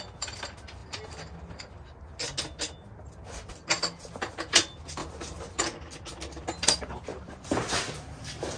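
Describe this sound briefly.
Irregular metallic clicks and knocks from hand tools working on a BMX bike's rear wheel, with a socket wrench on the axle nut.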